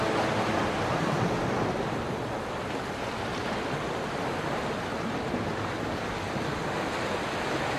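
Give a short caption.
Ocean surf.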